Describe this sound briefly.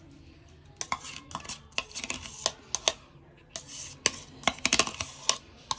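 Spoon clinking and scraping against a stainless steel bowl while yogurt and spices are spooned over mushrooms: a loose run of sharp metallic clinks with some rubbing in between.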